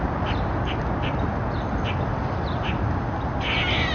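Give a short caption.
Eastern gray squirrel barking.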